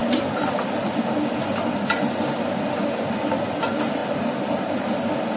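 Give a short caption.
Chopped tomatoes sizzling in a ceramic-coated saucepan while a wooden spatula stirs them, knocking and scraping against the pan now and then.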